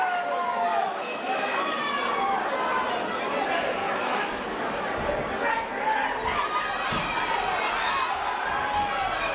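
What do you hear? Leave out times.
Boxing crowd in a large hall shouting and cheering on the fighters, many voices at once.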